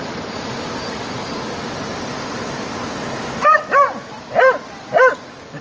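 A small dog barking four times in quick succession, short high barks spaced about half a second apart, a little over halfway through. Underneath is the steady rush of flowing stream water.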